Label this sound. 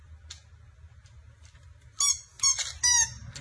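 dog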